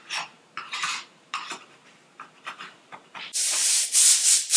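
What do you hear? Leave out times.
Steel card scraper rasping across an oak board in quick short strokes.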